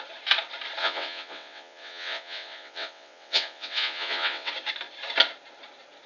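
Scissors cutting through cardstock: a series of crisp snips with papery rustling between them, stopping about five seconds in.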